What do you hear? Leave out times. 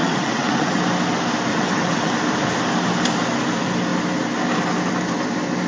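Truck engine idling steadily, heard from inside the cab.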